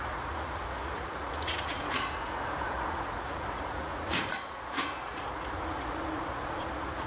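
Hens' beaks pecking grain from a galvanized metal feeder trough: a few sharp taps on the metal, a cluster about one and a half seconds in and three more around the middle, over a steady background hiss.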